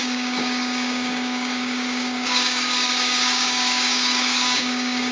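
The small platen (Y-axis) stepper motor of a converted Epson LQ2070 dot matrix printer is running at 2000 steps per second, giving a steady whining hum. It breaks off briefly three times as it reverses direction. At this speed the motor sounds unhappy: it is not vibrating, just making a noise.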